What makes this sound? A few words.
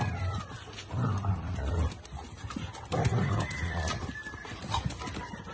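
rooster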